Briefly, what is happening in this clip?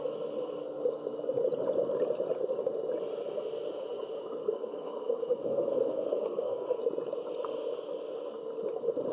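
Scuba diver breathing through a regulator underwater.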